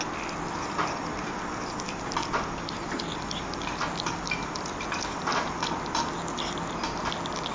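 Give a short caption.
Kitten chewing and tearing at a piece of grilled chicken: irregular small clicks and smacks of eating.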